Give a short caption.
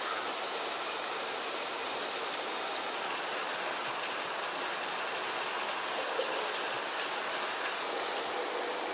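Woodland ambience.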